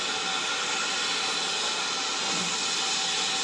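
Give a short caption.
BR Standard Class 4MT 2-6-0 steam locomotive No. 76017 starting away with a passenger train. Steam hisses steadily from its open cylinder drain cocks.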